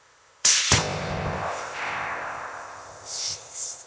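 A suppressed .308 Remington 700 rifle shot, followed a quarter second later by a half-pound Sure Shot exploding target detonating with a heavy boom that echoes and fades over about two and a half seconds.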